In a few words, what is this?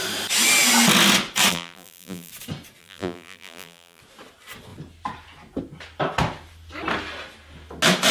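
drill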